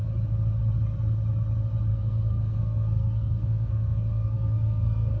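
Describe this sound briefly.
Gas fireplace burning: a steady low rumble from the burner flames.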